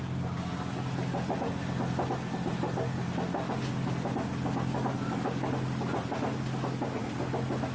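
A boat engine running with a steady low hum. Over it come rapid, irregular knocks as choppy water slaps against a hull, several a second from about a second in.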